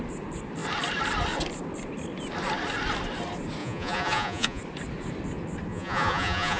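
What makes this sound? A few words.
fishing reel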